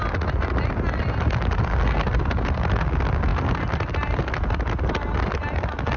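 Steady rumble of wind and road noise from a moving car, with wind buffeting the microphone.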